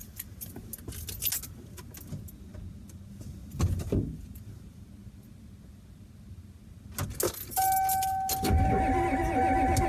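Keys jangling in the ignition of a Ford 6.9 L IDI V8 diesel, with a knock about four seconds in. Near the end a steady warning tone comes on, and the starter begins cranking the cold engine with new glow plugs and the glow-plug controller bypassed.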